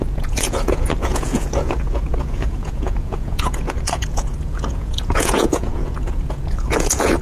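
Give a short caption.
Close-miked eating: a person biting and chewing food, with many irregular wet crunches and clicks, a few louder bites among them, over a faint steady low hum.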